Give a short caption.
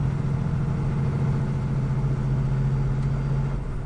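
Kenworth road-train truck's diesel engine running steadily under way. Its low drone shifts in pitch several times.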